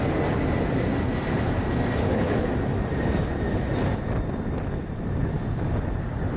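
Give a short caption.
McDonnell Douglas MD-11F three-engine jet freighter climbing out after takeoff: a loud, continuous jet rumble with a faint whine that slowly falls in pitch as the aircraft draws away.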